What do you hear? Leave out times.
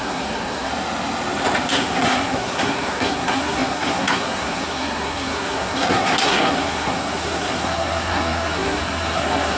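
Komatsu PC120 hydraulic excavator working, its diesel engine running steadily under load as it digs and heaps soil.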